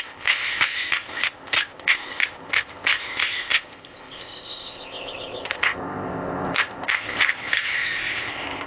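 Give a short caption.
Hammer blows driving the stainless steel expansion pin into a Petzl Long Life nail-in bolt, each strike a sharp metallic clink with a brief ring.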